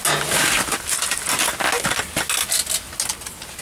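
Irregular rustling with many small clicks and knocks, from a person moving close to the microphone and handling gear, thinning out near the end.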